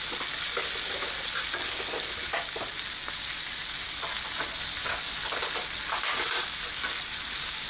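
Thick ribeye steak searing in hot fat in a pan on high heat: a steady sizzle with scattered sharp crackles and pops, a louder cluster about six seconds in.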